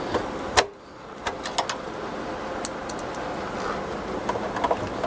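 A screwdriver driving small machine screws into a DAC chassis: scattered sharp metal clicks and ticks over a steady background noise.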